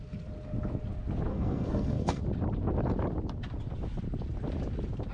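Wind buffeting the microphone on an open boat at sea: a steady, uneven rumble, with a few light clicks and knocks, one sharper about halfway through.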